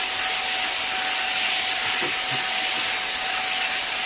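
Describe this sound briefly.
Vacuum cleaner running steadily, an even hiss with a constant whine, its brush nozzle being worked over a cat's fur.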